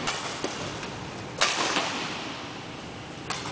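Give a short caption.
Badminton rackets striking a shuttlecock in a rally.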